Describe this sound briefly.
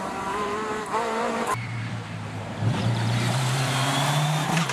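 Rally car engines at full throttle, the pitch climbing and dropping in steps through gear changes as a car passes.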